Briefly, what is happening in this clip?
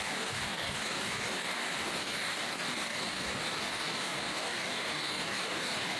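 Heavy storm rain.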